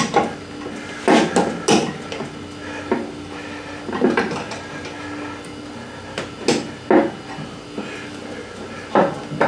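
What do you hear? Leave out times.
Scattered metal clicks and clanks from a Harley-Davidson HoldFast sissy bar upright being worked onto its docking hardware on the motorcycle.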